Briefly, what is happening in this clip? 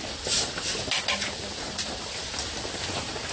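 Diced steak and kielbasa sizzling in a metal pot over an open wood fire, a steady hiss.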